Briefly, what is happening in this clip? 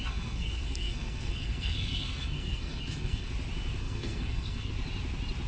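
Steady low outdoor rumble.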